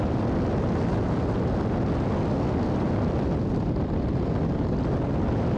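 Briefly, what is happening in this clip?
Caterham 420R's 2.0-litre Ford Duratec four-cylinder engine running hard at racing speed, heard from the open cockpit. Heavy wind rush over the camera microphone mixes with it, loud and steady throughout.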